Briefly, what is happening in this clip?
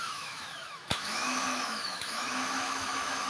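Rebuilt Mahindra Scorpio starter motor bench-tested in a vise: three sharp clicks.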